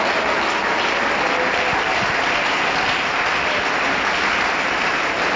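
A church congregation applauding, a steady unbroken clapping.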